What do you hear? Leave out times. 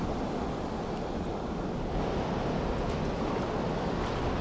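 Steady rush of a shallow, stony river flowing, with wind rumbling on the microphone.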